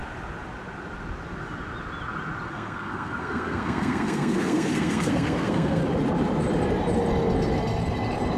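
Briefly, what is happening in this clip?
A tram passing on street track.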